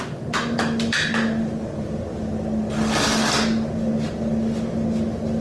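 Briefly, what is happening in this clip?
Playing cards being handled by hand: a few sharp taps and clicks as the card stacks are picked up and set down.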